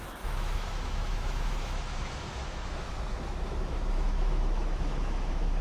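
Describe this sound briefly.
A vehicle driving, with a steady low rumble under a wash of road and wind noise on the microphone.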